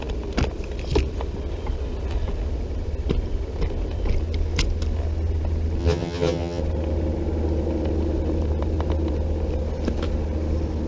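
A small boat motor running steadily with a low hum, steering the boat. Scattered sharp clicks and knocks of fishing tackle being handled.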